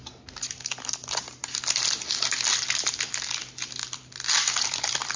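Foil trading-card pack wrapper crinkling as it is handled, in a run of dense crackles with the sharpest one about three-quarters of the way through.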